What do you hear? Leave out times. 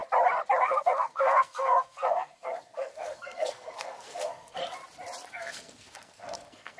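Beagles baying on a scent trail.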